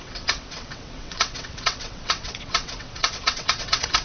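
Plastic keypad buttons of a mobile phone clicking in an irregular run of light presses, a few scattered at first, then several a second from about halfway.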